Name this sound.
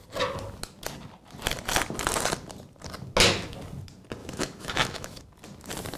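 card pack wrapper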